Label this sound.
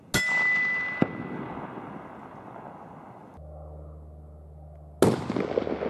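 rifle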